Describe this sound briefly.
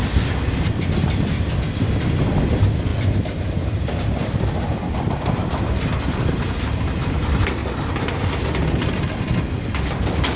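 Freight cars of a passing train, boxcars and tank cars, rolling by: a steady low rumble of steel wheels on rail, with scattered sharp clicks and clanks from the wheels and couplers.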